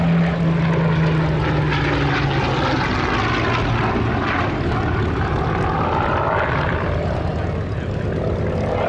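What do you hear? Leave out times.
Rolls-Royce Merlin-engined propeller aircraft flying past, a loud steady drone.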